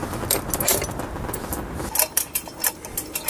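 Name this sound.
metal hardware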